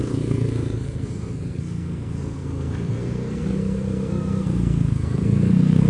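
Street traffic: vehicle engines running and passing close by on the road, one growing louder about five and a half seconds in.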